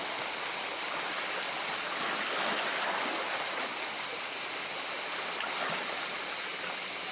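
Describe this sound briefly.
Sea waves washing in among rocks: a steady rush of water that swells several times as waves come in.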